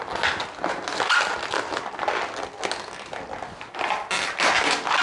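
Inflated latex balloons being handled: irregular squeaks, rubbing and small crinkles of rubber on latex as a clear hair elastic is stretched and wrapped around the knotted balloon nozzle, the handling getting louder and busier near the end.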